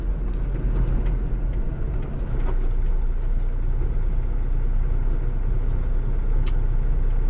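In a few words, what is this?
truck engine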